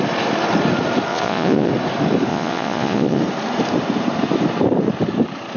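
John Deere 310SL backhoe loader's diesel engine running as the machine drives off, with wind buffeting the microphone. The sound drops somewhat near the end as the machine moves away.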